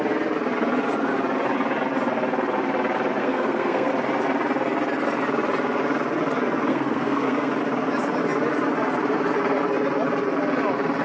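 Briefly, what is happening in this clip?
A steady motor drone with a many-toned hum, running without a break and without changing pitch.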